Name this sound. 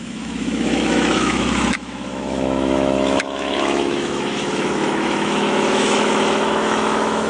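propeller aircraft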